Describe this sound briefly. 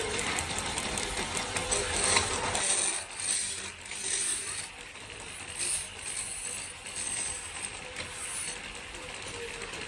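Factory machinery running with a dense, rapid mechanical clatter.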